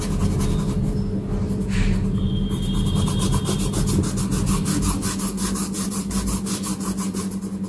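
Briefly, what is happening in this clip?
Apsara pencil shading on paper: soft, steady scratching and rubbing of graphite strokes, with a low steady hum underneath.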